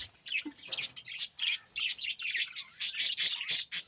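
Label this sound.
budgie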